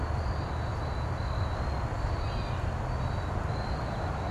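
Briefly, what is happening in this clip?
Insects chirping steadily in short, evenly repeated high pulses over a constant outdoor background hum, with a few brief higher chirps now and then.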